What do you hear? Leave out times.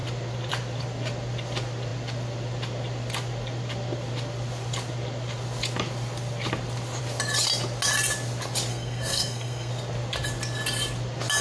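Metal spoon scraping and clinking against a tilted stainless-steel bowl, each clink with a short ring.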